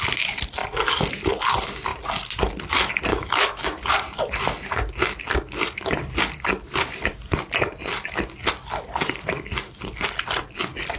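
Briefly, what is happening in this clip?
Close-miked crunching bites and chewing of crispy honey-glazed fried chicken wings and drumsticks, a dense run of crackly crunches with wet chewing in between.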